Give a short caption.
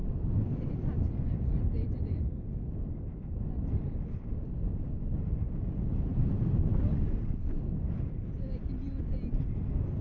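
Wind buffeting the microphone of a camera carried through the air on a paraglider in flight.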